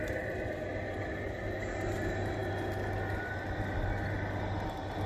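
1:14 scale radio-controlled truck and trailer running on asphalt: a steady low hum with a noisy rolling sound underneath.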